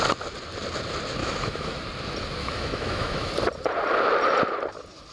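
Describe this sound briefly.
Wind buffeting the microphone.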